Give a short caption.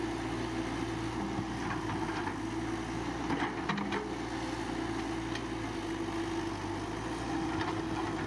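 Caterpillar 312BL excavator's diesel engine running steadily, with a few sharp knocks and scrapes from the bucket working rock and soil.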